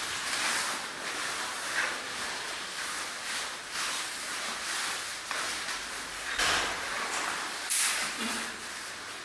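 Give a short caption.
Bodies moving on a studio floor: shuffles, scuffs and light thumps of barefoot dancers rolling, crawling and shifting weight against one another.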